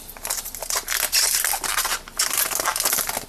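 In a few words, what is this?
foil wrapper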